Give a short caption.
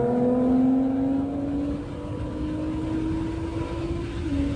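Performance car engine pulling hard at wide-open throttle, heard from inside a car's cabin.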